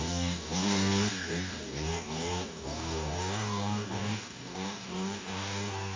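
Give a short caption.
A 49cc two-stroke mini dirt bike engine, buzzing like a chainsaw, revving up and falling back again and again while the bike is ridden.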